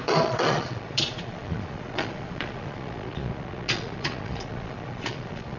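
Clinks and taps of kitchen utensils: a ladle knocking against a stainless steel stockpot and glass canning jars while broth is ladled into the jars. Two loud, ringing clinks come just after the start, then a scattering of lighter sharp taps.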